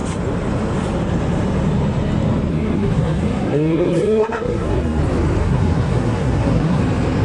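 A tour bus's diesel engine running as it drives past close by. About three and a half seconds in, its telolet horn sounds one short tone in two voices that rises and then falls.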